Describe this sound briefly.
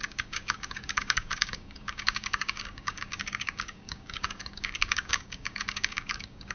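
Continuous fast typing on tactile mechanical keyboards. First comes a beige vintage Apple keyboard.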